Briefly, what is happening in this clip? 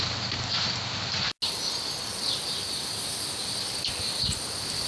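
Outdoor garden ambience in wet, windy weather.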